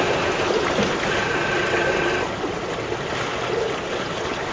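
Water rushing and splashing along the hull of a small sailboat under way: a steady wash, with a faint high tone held for about a second near the middle.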